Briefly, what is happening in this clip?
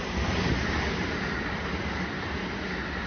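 Kintetsu 22000 series ACE limited express electric train passing through the station at speed.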